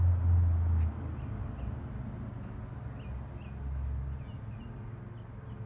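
Blue Slate heritage turkey tom drumming as he struts in display: a deep hum that cuts off about a second in and comes back briefly around four seconds in. Short faint high chirps are scattered through.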